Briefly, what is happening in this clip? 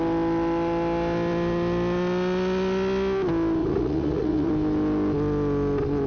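2022 Yamaha XSR900's inline-three engine running at highway speed through a Kelpi full exhaust with a shorty muffler and no baffle, heard from a microphone under the seat.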